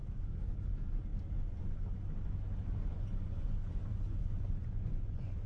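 Pickup truck driving on a loose gravel track, heard from inside the cab: a steady low engine rumble with tyre noise and small scattered ticks of gravel.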